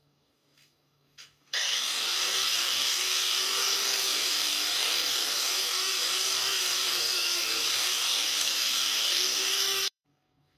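Angle grinder with a spinning wheel running against a forged steel rod, its motor pitch wavering as it is pressed on. It starts about one and a half seconds in and cuts off suddenly near the end.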